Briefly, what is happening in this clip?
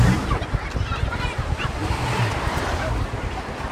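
Outdoor ambience beside a seafront road: traffic going by with a steady low rumble, and scattered faint sounds that may be people's voices or bird calls in the distance.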